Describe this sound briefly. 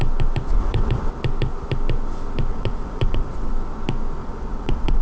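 Stylus tip clicking and tapping on a tablet's glass screen while words are handwritten.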